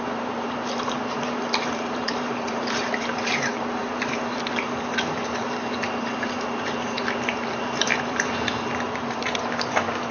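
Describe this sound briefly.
A pug licking and mouthing a wedge of watermelon held out to it, lapping at the flesh rather than biting: scattered short wet smacks and slurps over a steady background hum.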